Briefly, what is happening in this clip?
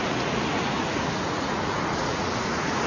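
Steady wash of surf breaking on the beach mixed with strong wind noise.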